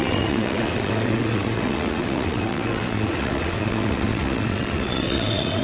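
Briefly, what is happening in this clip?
New York City subway train of R160 cars running past the platform, a loud steady rumble of wheels and motors.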